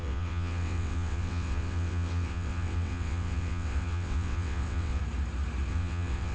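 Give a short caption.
Diesel locomotive engine idling close by: a steady, deep, even hum that holds without change.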